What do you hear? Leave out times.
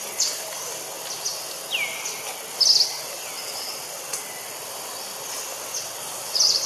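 Forest ambience.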